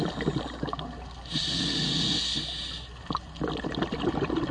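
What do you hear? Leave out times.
A scuba diver breathing through a regulator underwater.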